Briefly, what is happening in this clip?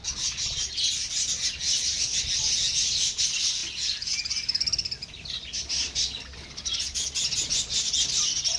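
A flock of budgerigars chattering: many birds chirping at once in a dense, continuous warble with only brief lulls.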